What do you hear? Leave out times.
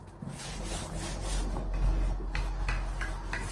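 Long wooden rolling pin rolling out dough on a floured cloth-covered table.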